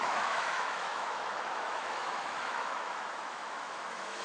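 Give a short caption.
Road traffic.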